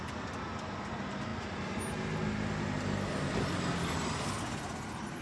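Engine of a heavy motor vehicle running as a steady hum that grows a little louder toward the middle and fades again.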